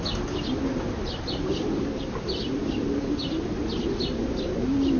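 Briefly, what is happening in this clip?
Racing pigeons cooing continuously in the loft, a low rolling murmur.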